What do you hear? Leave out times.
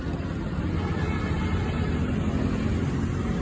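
Street traffic: a steady low rumble of motorbikes and cars passing on the road.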